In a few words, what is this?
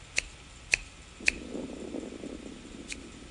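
finger snapping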